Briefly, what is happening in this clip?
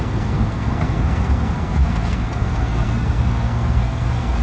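Subaru Sambar kei truck's 360cc two-stroke two-cylinder engine running under way, loud in the cab, with a few sharp clicks and rattles.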